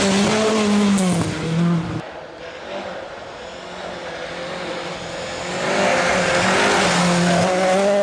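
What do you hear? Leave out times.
A succession of historic rally cars passing one at a time, each engine revving up and easing off so its note rises and falls through the bend.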